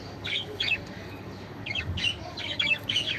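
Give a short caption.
Male English exhibition budgerigars chirping.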